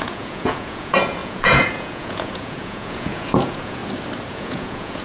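Metal spoon clinking against a stainless steel mixing bowl four times while stirring flour, the loudest clink about one and a half seconds in with a brief metallic ring, over a steady low hiss.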